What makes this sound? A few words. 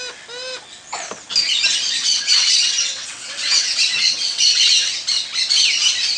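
birds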